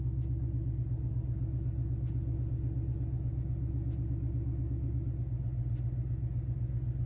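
Ford Mustang GT's 5.0 V8 idling steadily, heard from inside the cabin. After a clutch job the engine has a misfire problem that calls for a misfire relearn.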